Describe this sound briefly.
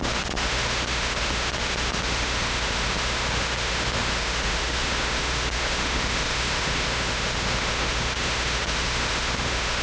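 Steady hiss and crackle of an old film soundtrack.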